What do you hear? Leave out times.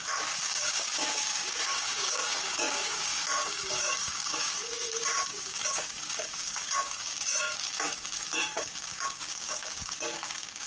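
Fried rice sizzling in a stainless steel wok over a gas flame while a metal spoon stirs and scrapes it, with frequent sharp clinks of the spoon against the pan.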